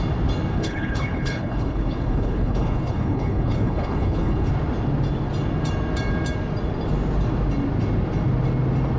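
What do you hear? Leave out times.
Double-stack intermodal freight train rolling past: a steady rumble of wheels on rail.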